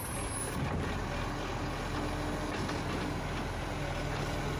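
Iveco Acco side-loader garbage truck running at idle while its automated arm grabs a wheelie bin and lifts it, with a steady hum from the lifting hydraulics. A loud burst about a second in and a sharp clack a little before the three-second mark.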